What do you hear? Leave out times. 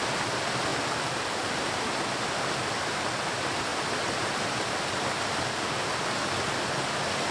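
Waterfall cascading down a rocky, stepped rock face: a steady, unchanging rush of falling and splashing water.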